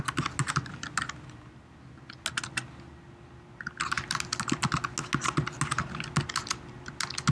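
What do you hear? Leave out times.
Typing on a computer keyboard.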